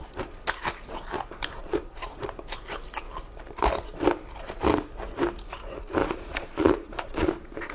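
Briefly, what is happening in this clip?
Close-miked crunching and biting of frozen coloured ice sticks, a dense run of crisp crunches.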